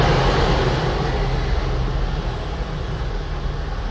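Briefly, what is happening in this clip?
A passing road vehicle.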